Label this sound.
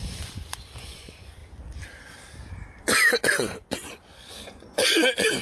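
cough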